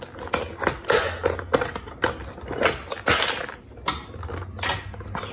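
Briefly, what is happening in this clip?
Plastic toy trains and their cardboard packaging being handled: a quick run of small clicks, taps and scrapes as the engines are worked out of the box insert.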